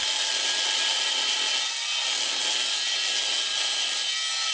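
Electric angle grinder cutting through steel rebar: a steady, high-pitched grind that holds an even level throughout.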